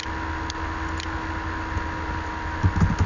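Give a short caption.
Scattered faint clicks of a computer mouse and keyboard.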